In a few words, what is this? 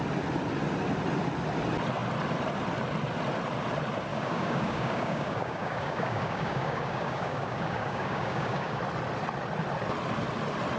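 stream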